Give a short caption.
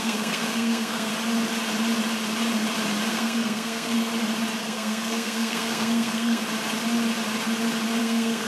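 Electric countertop blender running at a steady speed, blending eggs, oil and chopped orange and ponkan into a smooth liquid cake batter. It gives an even, unchanging motor hum.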